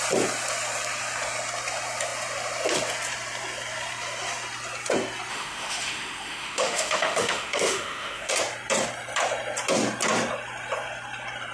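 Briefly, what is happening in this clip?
Gas cutting torch hissing as it cuts through a car's rocker panel, with scattered metallic clinks and knocks.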